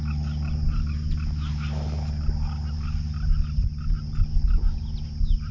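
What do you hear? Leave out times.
A hooked largemouth bass splashing and thrashing at the water's surface as it is fought and reeled in. It comes in several irregular bursts.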